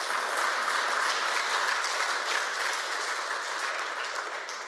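An audience applauding, a steady wash of many hands clapping that tapers off near the end.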